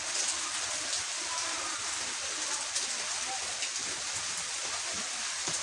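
A steady hiss with a few faint scattered ticks and clicks of a T-handle socket wrench tightening crankcase bolts on a 100cc Hero motorcycle engine.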